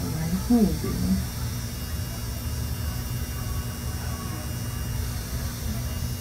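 Room tone: a steady low hum with a faint hiss, unchanging through the quiet stretch.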